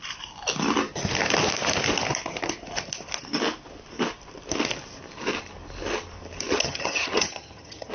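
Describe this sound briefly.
Crunchchips crisps being chewed close to the microphone.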